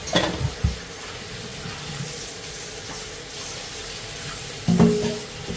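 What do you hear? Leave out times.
Kitchen pots, dishes and utensils clattering: scattered clinks and knocks, about a dozen clusters, over a faint sizzle of food frying.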